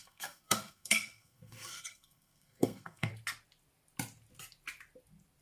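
Metal ladle scraping and knocking against a large cooking pan while scooping out the last of a thick soup: about seven sharp clinks, with quieter scraping between them.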